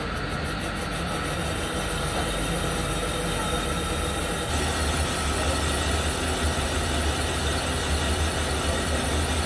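Steady industrial machinery noise: machines running with a low hum and dense mechanical clatter, a little louder and brighter about halfway through.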